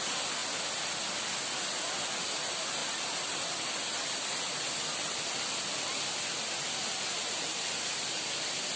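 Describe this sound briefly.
Small waterfall cascading over rock boulders, heard close up: a steady, loud rush of falling and splashing water.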